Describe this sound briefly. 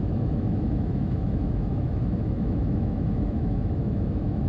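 Steady low rumble of an Airbus A321's engines and rushing air, heard inside the passenger cabin during the low descent to land.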